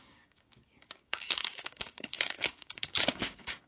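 Thin plastic film crinkling and tearing as it is peeled off a new smartphone: a dense run of crackles that starts about a second in and stops shortly before the end.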